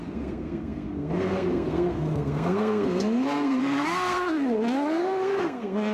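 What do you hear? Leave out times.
Porsche 911 GT3 rally cars' flat-six engines revving hard, the pitch climbing and falling again and again through gear changes and lifts, as the cars pass one after another.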